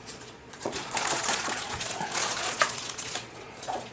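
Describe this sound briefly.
Clear plastic wrapping crinkling and rustling as a wrapped keyboard is handled and lifted.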